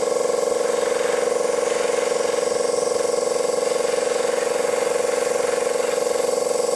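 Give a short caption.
Airbrush hissing steadily as paint is sprayed, over the continuous hum of its compressor.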